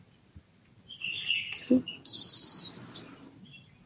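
A bird chirping: a few short, high chirps between about one and three seconds in, the last the loudest and nearly a second long, with a thin, slightly rising tone.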